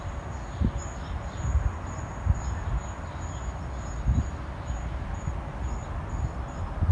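Low, gusty wind rumble on the microphone, with a faint high-pitched chirp repeating about twice a second.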